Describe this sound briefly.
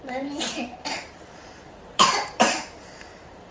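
A person coughing.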